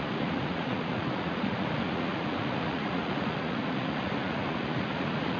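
Steady rushing of a fast-flowing river running over rocks and shallow rapids.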